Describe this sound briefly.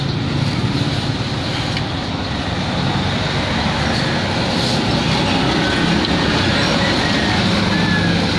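Steady rumble of motor vehicles and road traffic with a low engine hum.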